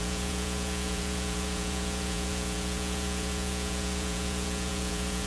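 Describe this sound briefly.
Steady electrical mains hum with a hiss, unchanging throughout, from the sound system's audio feed; no other sound comes through.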